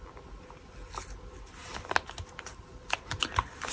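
Fingers handling and pressing paper butterfly cut-outs onto a journal page: faint paper rustling with scattered light taps, which come quicker near the end.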